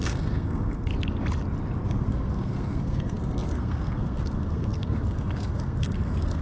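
Shallow water sloshing and lightly splashing around a hand and a mulloway held by the tail in the shallows while the fish is revived, with many small sharp splashes and drips over a steady low rumble.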